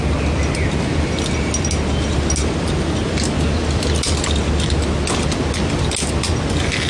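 Metal climbing gear, carabiners and quickdraws, clinking now and then in a few scattered sharp clicks, the loudest about three and a half and five and a half seconds in, over a low steady rumble.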